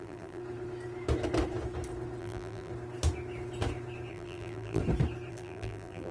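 A handful of sharp knocks and clacks, about five spread through, over a steady low hum.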